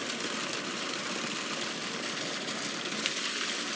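Steady splashing hiss of water jetting from a garden-hose spout and falling onto wet ground.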